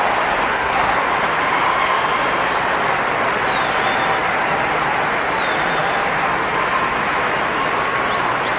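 Audience applauding steadily, with cheering voices and a few short whistles.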